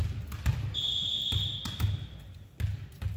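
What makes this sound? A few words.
referee whistle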